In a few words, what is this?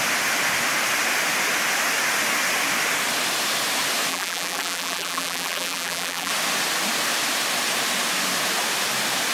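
waterfall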